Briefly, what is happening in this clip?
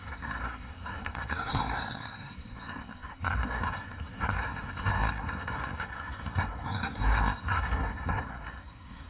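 Indoor volleyball match in a large, echoing sports hall.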